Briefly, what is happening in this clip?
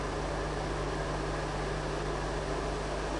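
Steady hiss with a constant low mains hum, the noise of a videotape recording with no other sound on it.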